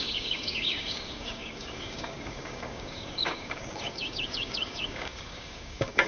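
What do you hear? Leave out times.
Small birds chirping and twittering in bursts.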